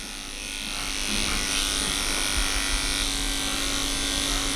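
Electric pet clippers with a number 10 blade running with a steady hum as they shave through a matted coat close to the skin, growing a little louder over the first two seconds.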